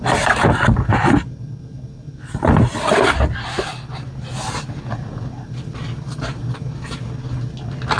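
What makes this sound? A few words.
plastic bag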